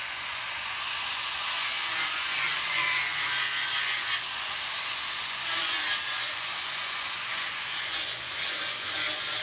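Handheld electric power sander running against the pickup's painted steel lower door panel: a steady grinding hiss with a thin, wavering high motor whine, briefly dipping twice.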